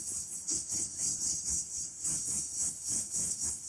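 Rhythmic hissing "sss" sounds, about three a second, voiced into a wireless handheld microphone and heard through the karaoke speakers: a test of the mic's treble and sibilance.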